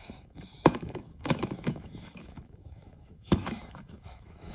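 Knocks and taps of a small child's hands patting and pressing Play-Doh down on a plastic tray, with two sharp, louder knocks about a second in and past halfway and a run of lighter taps between them.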